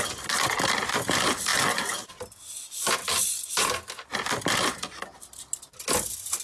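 Clattering and rattling of hard objects, wood and metal knocking and clinking in quick runs, with a short pause about two and a half seconds in and scattered knocks near the end.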